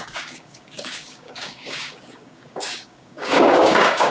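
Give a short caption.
Scattered handling and movement noises in a small room: rustling, clicks and light knocks as someone moves about and handles things.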